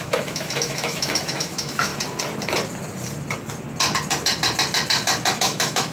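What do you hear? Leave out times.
Wire whisk clicking and scraping against a stainless steel mixing bowl while whisking cake batter.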